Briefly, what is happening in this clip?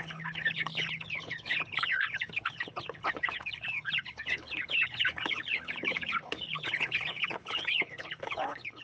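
A flock of chickens feeding at a trough, clucking continuously in a dense, overlapping chatter.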